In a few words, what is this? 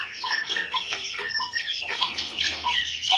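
chicks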